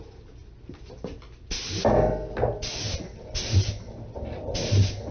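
Compressed-air paint spray gun spraying automotive paint in four short passes of hiss. The first burst is the longest, about a second, and the later ones are shorter, with soft low thuds as some of them stop.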